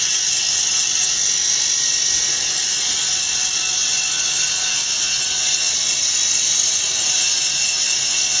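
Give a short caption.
Vertical foam-cutting band saw running steadily, a constant high whirring hiss over its electric motor's hum, as sheets of foam are fed through the blade.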